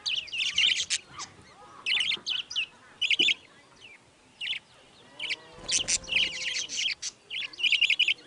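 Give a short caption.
Flock of budgerigars chattering in repeated short bursts of high chirps and warbles, with a few broader whooshing flutters of wings among them.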